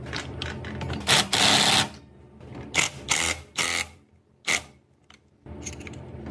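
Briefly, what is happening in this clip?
Clicks and metallic clinks of clutch parts and hand tools being fitted to a Honda Super Cub C50 engine.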